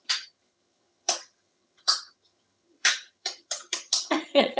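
A string of short, sharp clicks. A few are spaced out over the first three seconds, then they come quicker, about four a second, with a brief bit of voice near the end.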